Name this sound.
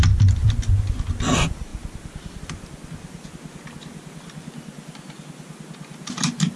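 ratchet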